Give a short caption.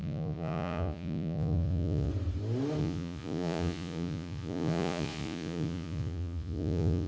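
Hyundai Veloster's four-cylinder engine revved over and over in park through an aftermarket catback exhaust.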